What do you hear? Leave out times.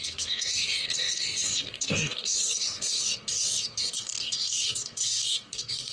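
A recorded swiftlet lure call (suara panggil walet) plays through a pair of small horn tweeters from a dual USB MP3 player. It is a dense, continuous stream of high twittering chirps.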